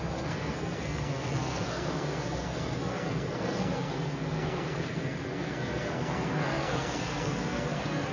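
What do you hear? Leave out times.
Dirt modified race cars running at racing speed, a dense, continuous engine sound with pitch rising and falling as cars pass.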